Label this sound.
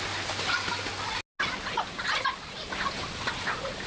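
sped-up ambience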